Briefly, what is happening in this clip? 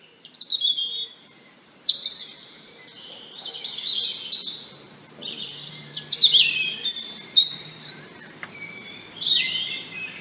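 Wild birds calling and chirping.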